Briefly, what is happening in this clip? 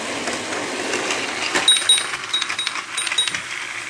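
Battery-operated Tomy Trackmaster Diesel 10 toy train's small electric motor whirring as it runs along plastic track pulling two trucks.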